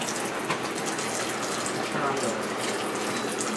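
Steady rush of running, splashing water from a reef aquarium's circulation and plumbing.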